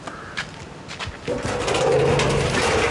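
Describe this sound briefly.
Steel oil drum rolled along the ground, rumbling with a metallic ring.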